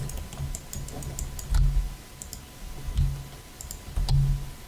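Computer mouse and keyboard clicks at a desk while working in 3D software, with three heavier dull thumps about two, three and four seconds in.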